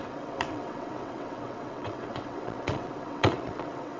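Slow, one-at-a-time typing on a computer keyboard: about seven separate key clicks spaced unevenly over the few seconds, the loudest about three and a half seconds in.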